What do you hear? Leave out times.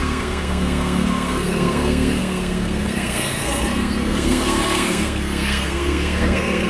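Street traffic: motor vehicles running and passing with a continuous low engine rumble that swells and fades.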